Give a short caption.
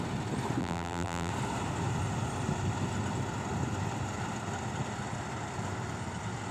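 Tractor-mounted combine harvester cutting a field of ripe grain.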